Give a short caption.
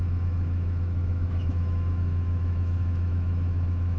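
Tractor engine running steadily under load while pulling a tandem disk, heard from inside the cab as a deep, even drone with a steady whine on top.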